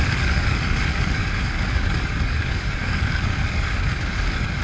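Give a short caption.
Honda NC700X motorcycle's parallel-twin engine running at a steady road speed, with wind rushing over the camera; the level swells and eases slightly as the rider works through the bends.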